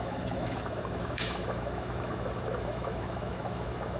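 Steady bubbling and trickling of air from an aquarium sponge filter, with a faint low hum under it and one sharp click about a second in.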